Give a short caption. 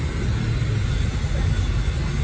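Steady low rumble of street traffic passing along the road.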